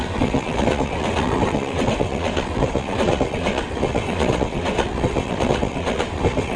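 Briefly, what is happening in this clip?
Express train with an electric locomotive and passenger coaches passing close by at speed. The wheels clatter over the rail joints in a dense, rapid run of clicks under a steady rumble.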